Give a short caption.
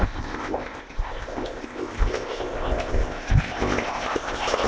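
Big Sur River water splashing and gurgling in an uneven, irregular wash, with low buffeting on the microphone.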